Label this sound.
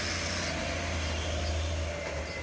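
truck engine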